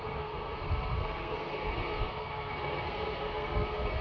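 Airliner jet engines running at taxi power: a steady whine over a constant noisy rush with an uneven low rumble.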